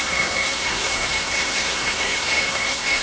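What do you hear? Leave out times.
FM radio static.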